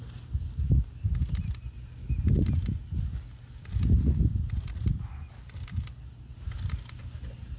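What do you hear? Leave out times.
Camera shutter firing.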